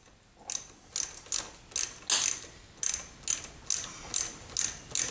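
Hand socket ratchet with a 14 mm socket loosening a motorcycle's front brake caliper mounting bolt: the pawl clicks sharply with each back-swing, about two to three clicks a second, with a short pause about two and a half seconds in.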